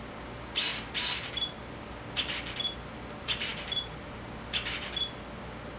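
The in-body screwdrive autofocus motor of a Pentax K-50 drives a DA L 18-55mm WR kit lens in live view, making five short whirring bursts about a second apart. Each burst ends in the camera's short, high two-note focus-confirmation beep.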